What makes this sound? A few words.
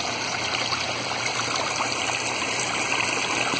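waterfall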